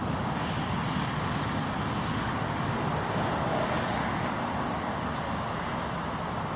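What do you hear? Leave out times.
Boeing 737-400's CFM56-3 jet engines running as the airliner rolls out along a wet runway after landing: a steady, distant jet noise with a faint high whine, easing off slightly.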